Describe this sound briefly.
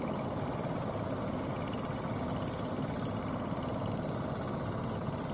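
Inboard engines of a motorized outrigger fishing boat running steadily under way.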